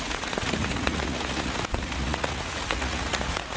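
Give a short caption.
Heavy, steady rain falling on a tarp shelter and the surrounding pine forest.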